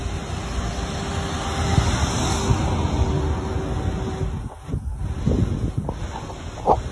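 A vehicle passing along the road, its noise swelling and fading around two and a half seconds in, over steady street noise; a few short knocks follow near the end.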